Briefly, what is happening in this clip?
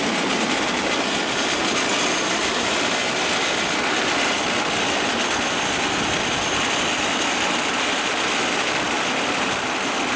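Homemade rail draisine rolling along the track, its steel wheels running on the rails with a steady, loud noise.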